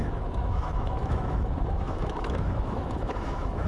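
Suzuki DR-Z400S's single-cylinder four-stroke engine running while the bike is ridden along a rough trail, mixed with steady rushing noise and scattered clicks and knocks.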